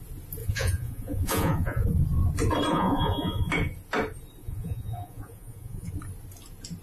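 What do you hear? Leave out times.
A perforated steel slotted spoon scraping and clinking against a non-stick kadai as fried potato pakoras are scooped out of the oil, with a handful of sharp metal taps spread through.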